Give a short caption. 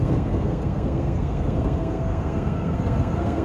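Osaka Metro 24 series train running, heard from inside the car: wheel and rail noise under the whine of its Hitachi IGBT inverter and traction motors, which rises slowly and steadily in pitch as the train gathers speed.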